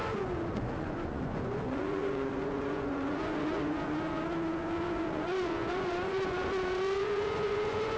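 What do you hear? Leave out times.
Race car engine running hard on a speedway oval, its note easing up steadily.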